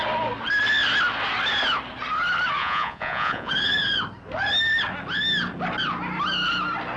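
A woman screaming in terror again and again: short, high-pitched cries that rise and fall, about one a second, over a faint low hum.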